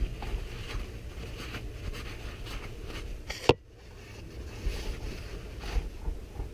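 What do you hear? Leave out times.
Cloth rag rubbing and wiping over the metal top of a two-stroke motorcycle cylinder and piston crown, in uneven strokes with small knocks.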